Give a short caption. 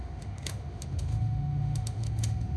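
Scattered clicks and clinks of hand tools and metal parts being handled, over a steady low hum and a faint steady whine.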